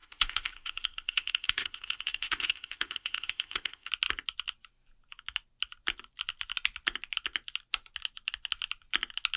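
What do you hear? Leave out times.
Continuous typing on a KBDFans D65 mechanical keyboard with a polycarbonate case and plate, Creampaca linear switches and Durock v2 stabilizers.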